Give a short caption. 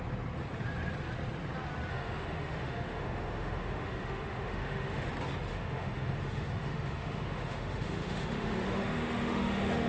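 Roadside traffic.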